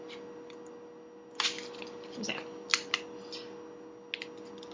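Handling noise from a wrapped three-pack of polystyrene natto tubs being turned in the hands: a few scattered soft clicks and crinkles over a faint steady hum.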